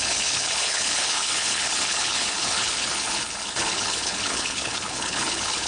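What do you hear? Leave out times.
Masala-marinated fish steaks frying in hot oil in an iron kadai.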